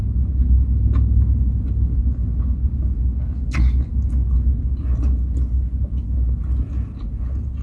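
A person chewing a mouthful of chicken wing meat, with scattered small mouth clicks and one sharper click about three and a half seconds in, over a low steady rumble.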